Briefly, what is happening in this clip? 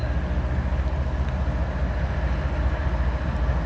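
CSX diesel-electric locomotive running and moving slowly along the track, a steady low rumble throughout.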